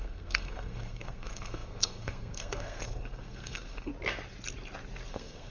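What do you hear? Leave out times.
Close-up eating sounds: chewing and crunching crisp deep-fried fritters (Bengali bora) with rice, with many small crisp clicks, over a low steady hum.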